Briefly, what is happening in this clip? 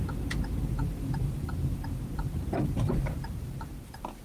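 A car's turn-signal indicator ticking at an even rate over the low, steady engine and road noise inside the cabin.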